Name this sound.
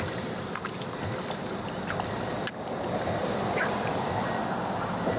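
fish splashing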